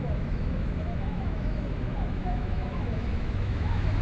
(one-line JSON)
{"title": "內湖區湖濱里, Taipei City - Walk in the park", "date": "2014-05-04 10:09:00", "description": "Walk in the park, Walking along the lakeTraffic Sound", "latitude": "25.08", "longitude": "121.58", "altitude": "5", "timezone": "Asia/Taipei"}